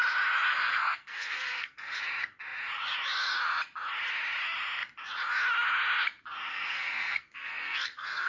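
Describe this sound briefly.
A hungry cockatiel chick's food-begging calls, given one after another with only brief breaks between them.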